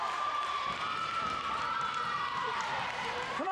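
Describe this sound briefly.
Volleyball rally in a gym.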